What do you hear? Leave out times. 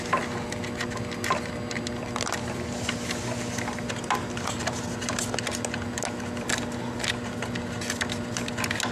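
Irregular small metallic clicks and taps of hands and a nut driver working a battery terminal bolt and the ring terminal of a power lead, over a steady low hum.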